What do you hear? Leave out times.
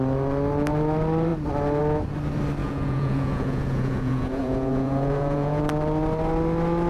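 Triumph Street Triple's inline three-cylinder engine accelerating through the gears.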